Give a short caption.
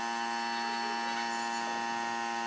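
A small electric motor running at a steady speed: a constant buzzing whine that holds one pitch throughout.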